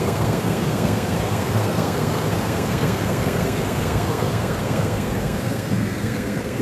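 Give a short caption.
Small waterfall pouring over rocks into a pool.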